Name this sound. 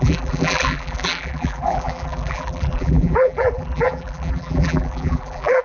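dog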